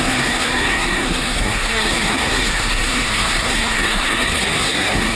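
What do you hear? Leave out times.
Sea water sloshing and splashing around a sea kayak as it is paddled close along rocks in a choppy swell.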